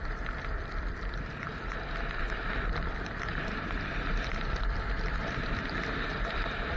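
Steady hiss of skiing through soft snow on the way downhill, with a low wind rumble on the microphone.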